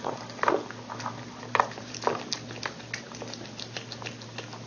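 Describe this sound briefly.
Tabby cat eating dry kibble, a long, irregular run of small crisp crunches and chewing clicks, louder in short clusters now and then.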